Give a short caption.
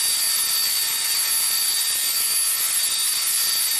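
Handheld belt sander running steadily with a constant whine as it sands a weathered wooden board smooth.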